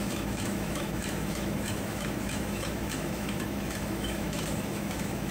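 Wire whisk beating a liquid eggnog mixture in a glass bowl: faint, rapid ticks of the wires against the glass, about three to four a second.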